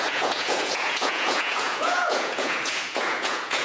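A small group of classmates applauding, a dense run of hand claps.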